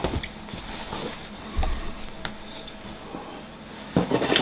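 Rummaging and handling items in a cardboard shipping box: scattered clicks and knocks, a dull thump just under two seconds in, and a burst of rustling near the end.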